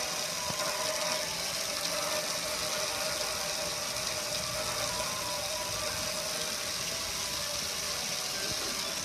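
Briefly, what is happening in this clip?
Pressure washer running steadily, its jet of water spraying and splashing over a gas grill's metal lid and control panel: a steady hiss of spray over a constant hum from the machine.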